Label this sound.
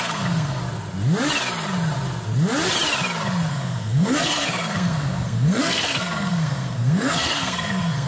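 turbo engine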